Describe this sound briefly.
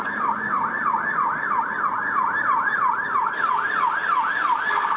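UK police vehicle sirens.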